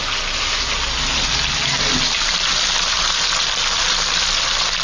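Fish frying in hot oil: a steady sizzling hiss flecked with small crackles.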